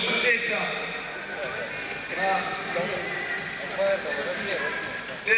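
A man's voice announcing over a microphone and loudspeakers in short phrases with pauses between them; the words are indistinct.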